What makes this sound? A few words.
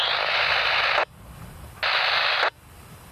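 radio static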